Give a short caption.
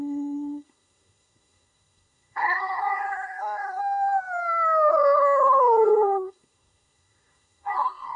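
Long, drawn-out howls.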